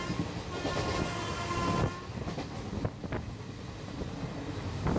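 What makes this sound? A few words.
train horn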